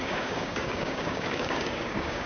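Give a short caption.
Mountain bike rolling along a dry dirt trail, with tyre noise and wind rushing over the action camera's microphone and an occasional sharp click.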